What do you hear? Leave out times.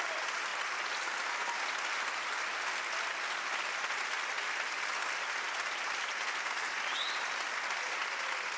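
Large concert-hall audience applauding steadily.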